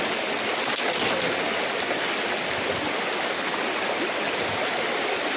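Fast-flowing shallow river water rushing steadily over a stony bed. About half a second in, a few short clicks and a brief creak come from the bamboo poles of the footbridge underfoot.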